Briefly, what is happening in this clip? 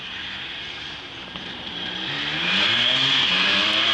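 Yamaha YT175 three-wheeler's ported single-cylinder two-stroke engine revving up and down as it is ridden around.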